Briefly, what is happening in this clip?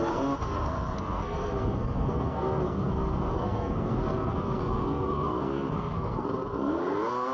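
Dirt bike engine heard from on the bike, revving up and down with the throttle as it is ridden round a motocross track.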